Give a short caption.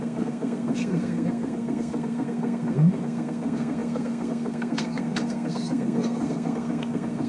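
A steady low machine hum.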